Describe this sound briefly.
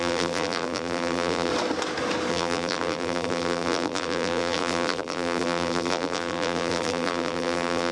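Brother laser printer running continuously: a steady whir with a constant hum and fine, rapid ticking throughout.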